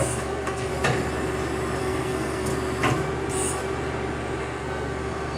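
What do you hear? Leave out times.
Mazak QT30 CNC lathe's tool turret indexing.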